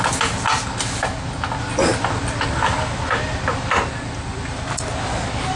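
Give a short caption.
Metal clicks and knocks from handling a Jiang Dong JD180 single-cylinder 8 hp diesel engine.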